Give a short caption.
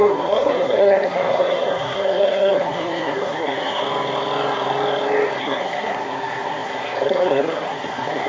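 Vehicle engine running at low, steady speed: a drone of several held tones whose pitch wavers only slightly.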